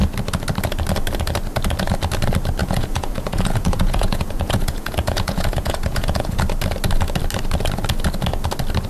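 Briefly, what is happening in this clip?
Fast, continuous typing on a Corne V4 Cherry split mechanical keyboard fitted with Kailh Deep Sea Silent Box Islet silent switches.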